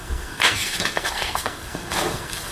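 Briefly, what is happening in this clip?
Plastic storage bin being pulled down off a metal wire shelf: several sharp knocks and clatters of plastic against the wire.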